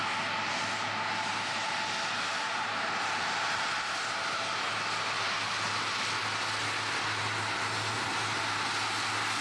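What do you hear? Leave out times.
Twin rear-mounted turbofans of a Bombardier CRJ regional jet running at taxi power: a steady jet rush with a low hum underneath.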